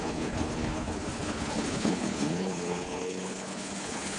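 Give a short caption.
Competition cars accelerating hard past, one after another, their engines revving up and dropping in pitch at each gear change.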